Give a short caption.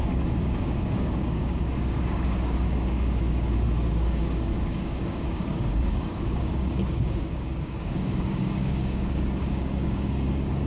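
Road and engine noise heard inside a moving car: a steady low drone with tyre rumble.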